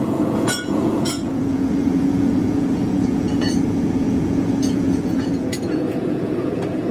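Electric air blower running steadily with a low hum, forcing air through a pipe into a wood fire in a furnace's firebox. A few sharp metallic clinks sound over it.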